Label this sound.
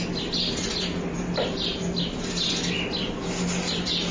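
knife chopping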